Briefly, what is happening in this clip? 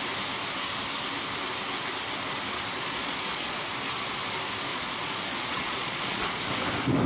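Steady rain falling.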